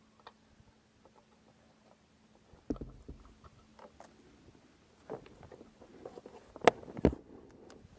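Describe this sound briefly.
Metal roller chain and hand tools being worked at a motorcycle sprocket: scattered sharp clicks and clanks of chain links being moved and fitted.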